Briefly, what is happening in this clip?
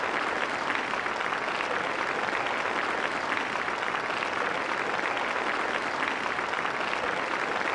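Audience applauding steadily and unbroken.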